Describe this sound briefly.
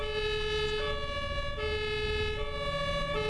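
Ambulance's German two-tone siren (Martinshorn) heard from inside the cab.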